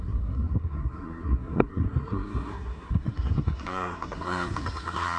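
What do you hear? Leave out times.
Dirt bike engine revving up and down as the bike rides the track, its pitch rising and falling several times. Underneath, a low rumble with sharp thumps of wind on the microphone.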